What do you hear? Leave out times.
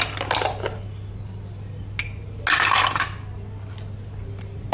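Plastic toy fruit being cut apart with a toy knife on a plastic cutting board: irregular clacks and taps of plastic on plastic, with a few short rasps as the Velcro-joined halves are pulled apart, and pieces clinking into a ceramic bowl.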